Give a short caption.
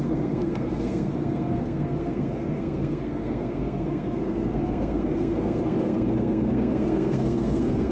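Car engine and road noise heard from inside the cabin while driving.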